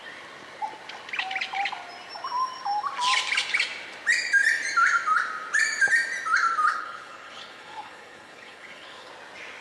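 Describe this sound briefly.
Wild songbirds calling: scattered chirps and whistled notes.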